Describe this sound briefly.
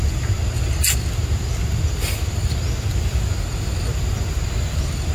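Outdoor ambience: a steady high insect drone over a low rumble, with a few short sharp sounds.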